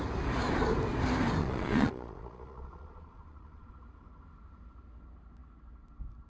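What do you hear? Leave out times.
Electric locomotive of DB class E10 hauling TEE passenger coaches.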